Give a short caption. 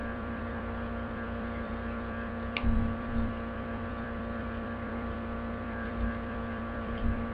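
Steady electrical mains hum with many overtones, picked up in the recording, with a few soft low thumps from hands handling cards near the microphone.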